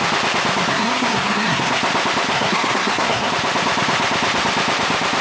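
Sustained rapid automatic gunfire: a steady rattle of many shots a second with no pause.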